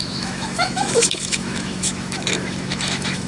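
Puppies play-fighting: scuffling and sharp clicks on gravel and dry leaves, with a few brief, faint whimpers.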